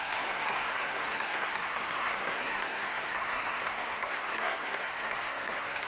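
Theatre audience applauding steadily, dense even clapping.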